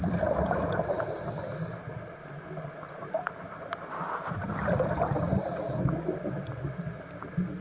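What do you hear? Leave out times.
A scuba diver breathing underwater through a regulator.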